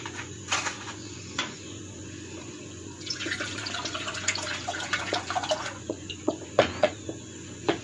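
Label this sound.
pots and pans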